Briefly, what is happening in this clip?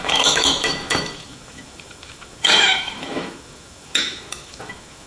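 A serrated steel knife saws through a griddle-toasted cheese-bread sandwich and scrapes on a ceramic plate, with a fork holding it, in two spells of rasping strokes.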